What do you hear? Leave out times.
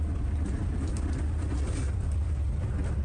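Steady low rumble of a bus on the move, heard from inside the cabin: engine and road noise.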